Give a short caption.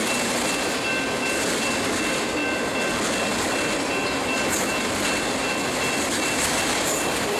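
A loaded autorack freight train rolling past close by: a steady, loud rumble and rattle of steel wheels on the rails. A faint, thin, high whine runs through it.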